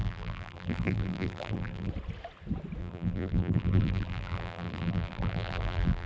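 Water splashing and sloshing close to the microphone, with short bubbling gurgles, as someone swims at the surface.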